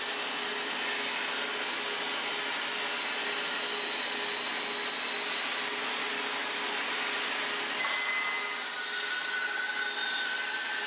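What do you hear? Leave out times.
CNC band saw running, its blade sawing along a curve through a thick wooden chair-leg blank: a loud, steady machine noise with no letup.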